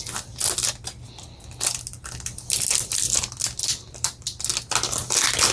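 Foil wrapper of a Yu-Gi-Oh Toon Chaos booster pack being torn open by hand: crinkling and crackling, a few separate crackles at first, then denser from about halfway through. These packs are harder to tear open than an average Yu-Gi-Oh pack.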